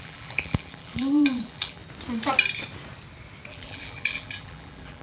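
Plates, bowls and glasses clinking and knocking as people eat and move dishes about, in short scattered taps. A wordless voice sound rising and falling comes about a second in, and another falling one about a second later.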